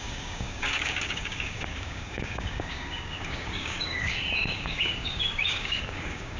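Near-quiet undergrowth: a few small clicks and a brief rustle of twigs and dry leaves being handled while setting a sapling trap, the sharpest click about two seconds in. Faint bird chirps in the background from about halfway through.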